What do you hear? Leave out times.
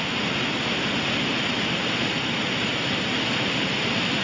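Buckwheat grading and shelling machinery running: a steady, dense rushing noise with no breaks or distinct knocks.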